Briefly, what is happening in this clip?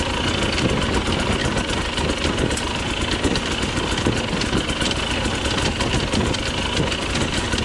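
Onboard sound of a Husqvarna TE250i 250 cc two-stroke single-cylinder enduro bike.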